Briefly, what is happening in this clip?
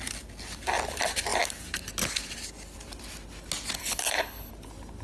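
Scissors snipping the small plastic fasteners that hold a doll bath mat to its cardboard backing.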